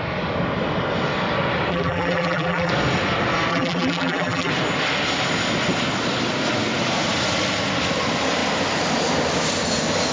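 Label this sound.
jet airliner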